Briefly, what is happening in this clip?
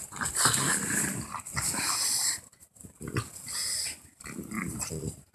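A French bulldog and a Peke-a-pom puppy play-fighting, growling in several short bouts with brief pauses between them.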